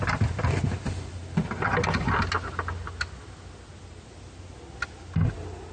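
Light clicks and taps from a 1/24 scale diecast metal Audi A7 model being handled as its hood is lifted open, with a cluster of clicks about one and a half seconds in and a single low thump near the end.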